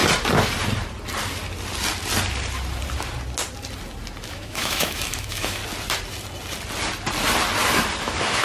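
Plastic bubble wrap crinkling and rustling as it is handled and pulled away from a cardboard box, with a few sharp clicks along the way.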